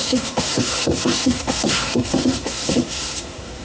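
Paintbrush strokes laying black mineral paint onto a wooden box frame: a quick run of faint brushing swishes, about five or six a second, that stops about three seconds in.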